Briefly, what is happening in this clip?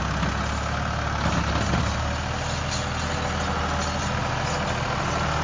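Ford 4600 tractor's three-cylinder diesel engine working hard, hauling a heavily loaded sugarcane trolley.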